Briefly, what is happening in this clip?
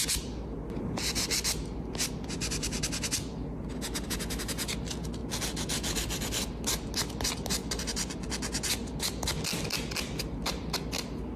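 White nail buffer block rubbed rapidly back and forth across fingernails, buffing the natural nail surface as prep.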